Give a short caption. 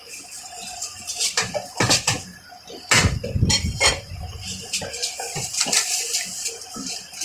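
Clatter of hands working inside a top-loading washing machine under repair.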